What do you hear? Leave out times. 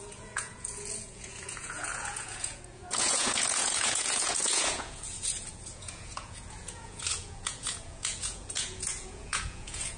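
Small plastic toy pieces being handled and snapped together, making many light clicks.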